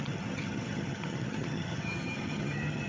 Soundscapes > Indoors
In this recording, you can hear the different sounds of a waiting room at the Almazora Health Center. Recorded on October 17, 2025.